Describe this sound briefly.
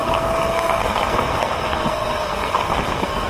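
Electric scooter's motor whine, rising in pitch as it speeds up, holding steady at cruising speed.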